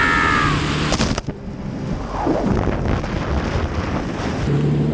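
Jet ski engine running with wind buffeting the microphone. The sound changes abruptly about a second in, after which rushing wind and water noise dominate.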